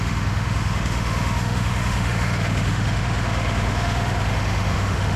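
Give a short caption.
John Deere riding lawn mower engine idling steadily.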